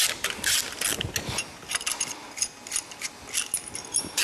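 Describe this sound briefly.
A hand tool with a socket working bolts on a motorcycle engine case.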